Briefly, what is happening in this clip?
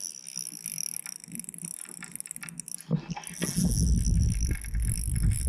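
Spinning reel being cranked, its gears rattling and clicking, as a hooked walleye is reeled in.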